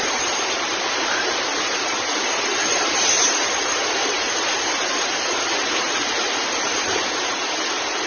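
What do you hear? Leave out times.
Steady high chirring of insects over the even hiss of rain and rainwater pouring into a plastic basin.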